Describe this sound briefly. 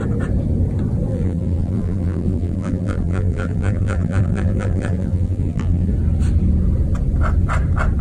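Steel dip-pen nib scratching across paper in runs of quick short hatching strokes, with brief pauses between the runs.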